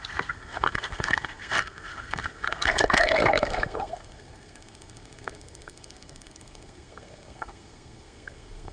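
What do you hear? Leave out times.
Sea water sloshing and gurgling around a camera held in and out of shallow water, with scattered sharp clicks and knocks.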